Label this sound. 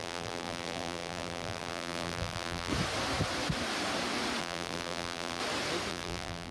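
flowing water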